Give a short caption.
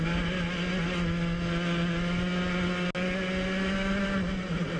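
Club100 kart's 115cc TKM two-stroke engine at racing speed, its pitch falling as the kart slows for corners and climbing again as it accelerates.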